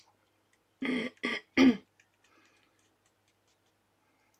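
A woman clearing her throat, three short coughs in quick succession about half a second in.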